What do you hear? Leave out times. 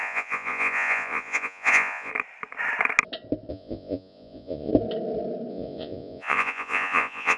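Mountain-bike ride heard through a helmet camera's microphone on a dirt trail: a steady, muffled rushing noise, crackling with many small clicks and knocks from the rough ground.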